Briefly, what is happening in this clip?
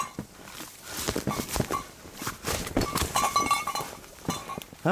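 Footsteps and rustling as hikers push through dense ferns and brush under heavy packs, in an irregular run of crunches and swishes.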